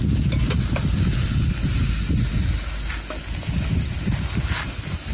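Camp dinner of skirt steak sizzling as it cooks, a continuous hiss with a few scattered crackles. A heavy low rumble runs underneath, loudest in the first second or so.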